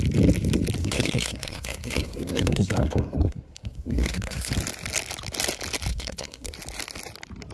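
Plastic candy bag crinkling as it is handled close to the microphone, starting abruptly just after the start and crackling on and off throughout.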